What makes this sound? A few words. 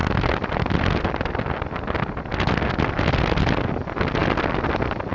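wind noise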